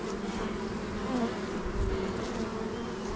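Honeybees buzzing in a steady hum over an opened hive, with the pitch of single bees bending up and down as they fly close past.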